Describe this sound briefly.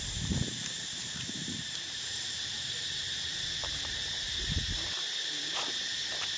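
Steady, high-pitched insect chorus droning throughout.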